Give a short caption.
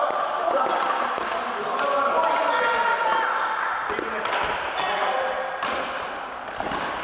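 Voices talking in an echoing sports hall, with sharp clicks of badminton rackets striking a shuttlecock and thuds of footfalls on a wooden gym floor scattered throughout.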